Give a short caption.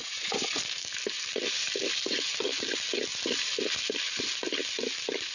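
Ginger-garlic paste and curry leaves sizzling in hot oil in a metal kadai.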